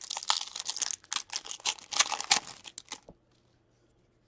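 Foil wrapper of a hockey card pack crinkling and tearing as it is ripped open by hand, a rapid crackle that stops a little after three seconds in.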